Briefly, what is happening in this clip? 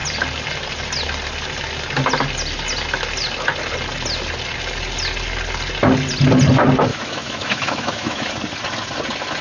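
Pork fat sizzling in a pan as it is rendered into cooking oil: a steady frying hiss with many small crackles. A few sharp knocks come through it.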